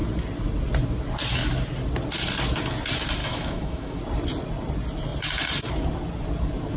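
Crisp crackling and rustling from a plush toy's polyester stuffing and the thin, foam-bead-filled inner pouch as they are pulled out and squeezed by hand, in several short bursts.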